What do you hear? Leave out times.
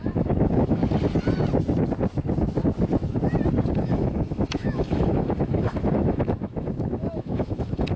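Small gasoline engine of a motorized outrigger boat running steadily, mixed with wind on the microphone.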